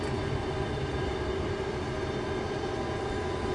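Steady cockpit noise of a Tupolev Tu-154B-2 airliner taxiing with its three Kuznetsov NK-8-2U engines at idle: a low rumble under a steady whine of several tones.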